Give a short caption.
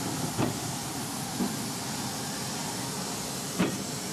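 Steam hissing steadily from the standing West Country class steam locomotive 'Taw Valley', with a few faint knocks and two brief dips in the hiss.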